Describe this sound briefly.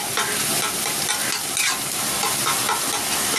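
Metal spatula clacking and scraping on a hot tawa griddle as fish roe bhurji is chopped and stirred.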